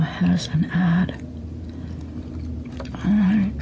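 Close-miked gum chewing, with short hummed vocal sounds from a woman in about the first second and again briefly near the end.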